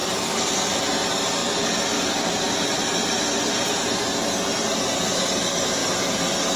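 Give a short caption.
A steady, even hiss that holds unchanged throughout.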